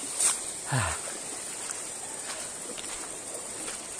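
Steady rush of a shallow, fast-flowing river with a high insect buzz over it, broken by a short knock about half a second in and a brief low voice sound about a second in.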